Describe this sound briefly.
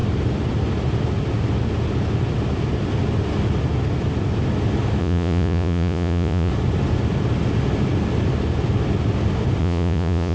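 Helicopter in steady cruise, heard from inside the cabin: a loud, unbroken drone of rotor and engine.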